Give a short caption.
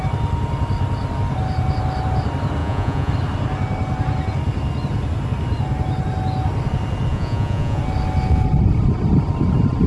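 Jet engines of a Boeing 737 running as it lines up on the runway.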